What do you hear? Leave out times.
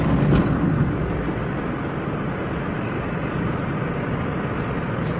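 Car driving on the road heard from inside the cabin.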